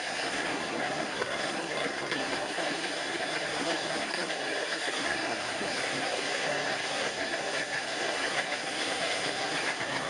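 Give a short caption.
Drone's electric motors and propellers whining steadily while hovering, heard up close from the drone's own camera.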